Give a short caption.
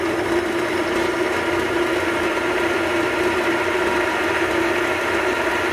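Vertical metal-cutting bandsaw running with a fine-tooth bimetal blade cutting a slot in a hand-fed metal bar, a steady hum with a strong constant tone under the cut. The first cut is run without lubricant.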